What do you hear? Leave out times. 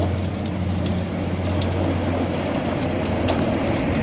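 Dogmills electric dog treadmill running with a steady low hum and rumble from its motor and belt.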